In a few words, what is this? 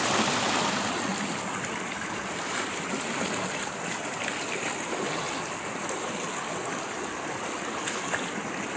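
stream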